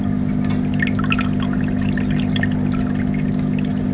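Water trickling and splashing as it is let through into the filter chamber of an aquarium sump, the level on either side of the filter wool evening out. A steady low hum runs underneath.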